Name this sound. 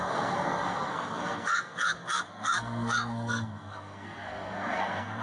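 crow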